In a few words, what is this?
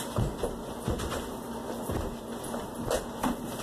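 knocks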